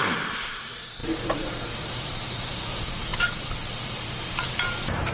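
Pneumatic impact wrench on the engine's flexplate bolts, its air motor spinning down with a quickly falling whine, then a steady hiss of compressed air that stops suddenly about four and a half seconds in.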